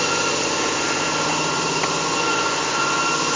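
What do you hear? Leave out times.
Aerosol can filling production line running: a steady mechanical hum with a constant high whine.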